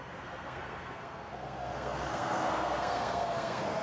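Motorway traffic passing at speed: tyre and engine noise of a passing vehicle swelling steadily and loudest near the end, with a faint tone that sinks slightly as it goes by.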